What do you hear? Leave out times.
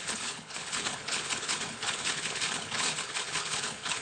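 SCM Hamann Automatic 505 electric mechanical calculator working through a multiplication, its motor-driven gears and mechanism clattering rapidly.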